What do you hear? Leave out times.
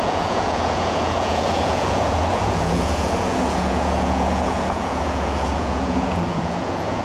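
Street traffic.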